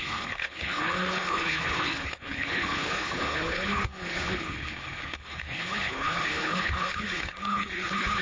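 125 cc two-stroke motocross bike engine at race speed, its pitch rising and falling again and again as the throttle is opened and closed through the track. A few sharp knocks cut through the engine sound.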